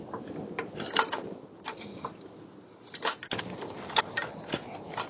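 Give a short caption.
Hydraulic floor jack being pumped to lift the Jeep Grand Cherokee: a run of rattling metallic clicks and clanks from the jack's handle and lifting arm.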